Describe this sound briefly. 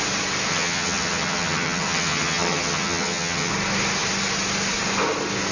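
LD plastic washing plant running: the electric motor and belt-driven agitator of the washing tank churning scrap plastic in water, a loud steady machine noise with a low hum.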